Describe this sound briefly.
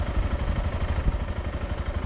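BMW motorcycle riding at road speed with wind buffeting the microphone.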